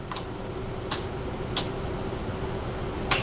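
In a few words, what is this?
computer clicks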